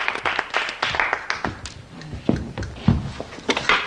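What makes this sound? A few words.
clapping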